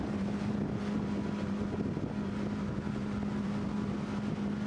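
Motorboat engine running steadily under way, a constant hum, with water rushing past the hull and wind on the microphone.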